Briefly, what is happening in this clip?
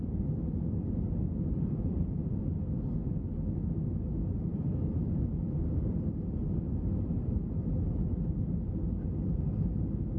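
Jet airliner heard from inside the cabin while it rolls along the runway at speed: engines and wheels give a loud, steady rumble.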